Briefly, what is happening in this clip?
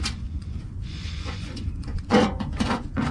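Irregular clicks, knocks and scrapes of metal being handled as a stainless steel rocket burner is fitted under a kamado grill.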